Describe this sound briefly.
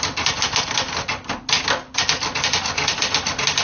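Underwood 378 manual portable typewriter.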